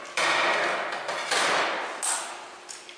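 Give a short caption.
A few sharp metallic clinks that each ring out briefly.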